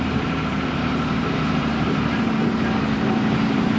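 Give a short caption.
Two coupled diesel locomotives of a narrow-gauge sugar cane tramway running light engine, their engines growing steadily louder as they approach and pass close by.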